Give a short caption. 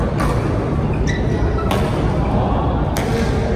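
Badminton rackets hitting shuttlecocks.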